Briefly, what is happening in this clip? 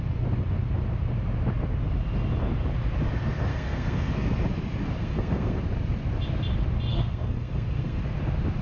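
Motorcycle engine running steadily under way in dense road traffic, with the rush of passing vehicles.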